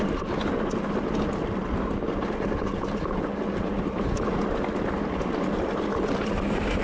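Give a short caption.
Electric mountain bike rattling down a rough, rocky track: the tyres grind over stones and the frame, chain and components clatter continuously, with constant small knocks.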